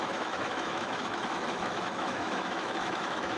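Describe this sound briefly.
SXA55 CNC H-beam bevelling machine running, its spindle cutter milling a bevel into the edge of a steel beam flange: a loud, steady mechanical grinding noise.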